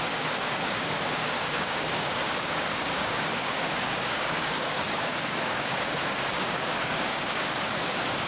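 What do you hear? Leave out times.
Small stream rapids rushing and splashing over rocks: a steady, even rush of water that does not change.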